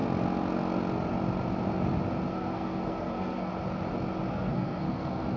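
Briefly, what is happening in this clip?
BMW G 310 R's single-cylinder engine through its stock Euro 5 exhaust, running at a steady cruise under the rush of riding wind.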